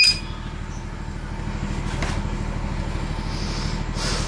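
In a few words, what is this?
inverter buzzer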